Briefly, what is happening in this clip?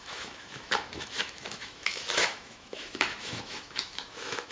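Golden retriever chewing and tearing apart a thin cardboard box and paper: irregular crinkling and ripping, with a few louder rips spread through.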